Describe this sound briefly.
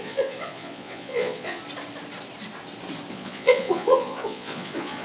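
Puppies playing rough together: many short yips and whines.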